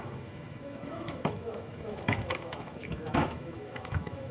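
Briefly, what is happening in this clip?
Hand screwdriver taking screws out of an incubator's plastic base: irregular sharp clicks and taps as the bit seats, turns and knocks against the plastic.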